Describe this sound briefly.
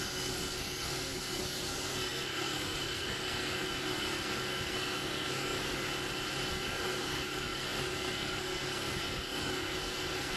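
A small boat's outboard motor running steadily at cruising speed over a constant rush of water and wind.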